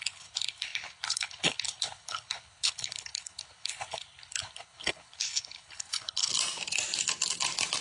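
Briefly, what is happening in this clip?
Crackling and snapping of langoustine shells being cracked and peeled apart by hand, close to the microphone, mixed with biting and chewing of the meat.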